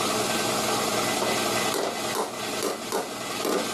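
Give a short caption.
Body hammer striking a damaged steel car body panel while a chain holds it under pull.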